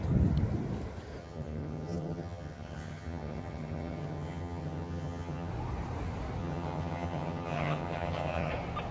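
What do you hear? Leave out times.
Steady low rumble of traffic and engines on the expressway below.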